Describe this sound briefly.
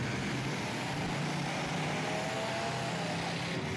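Several demolition-derby pickup truck engines revving hard together.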